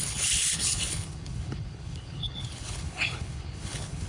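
Long-tailed macaque biting and chewing corn on the cob: short noisy bursts, the loudest about half a second in and a weaker one around three seconds in, over a low steady rumble.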